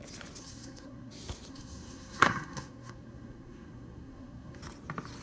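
Paper rustling as a printed instruction leaflet is lifted from the box and handled, in several short bursts. A sharp knock about two and a half seconds in is the loudest sound, with a lighter one just after.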